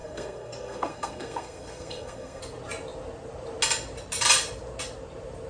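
Cutlery and serving utensils clinking and scraping against plates during a meal, with a louder clatter about four seconds in as food is served. A steady hum runs beneath.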